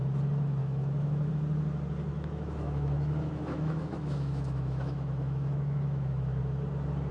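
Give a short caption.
Lifted Jeep Wrangler's engine running at low revs while rock crawling, its pitch rising and falling with the throttle. A few short knocks along the way.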